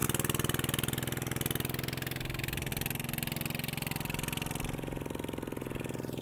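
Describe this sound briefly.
Single-cylinder diesel of a Kubota RT140 two-wheel tractor running hard under load as it drags an implement through mud, each exhaust pulse clearly separate.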